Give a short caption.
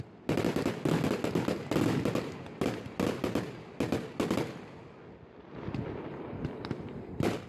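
Aerial fireworks display.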